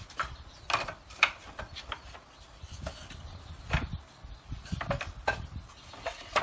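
Wooden offcuts knocking and clattering against each other as they are pulled from a scrap-wood rack and handled: irregular knocks, the loudest about four seconds in.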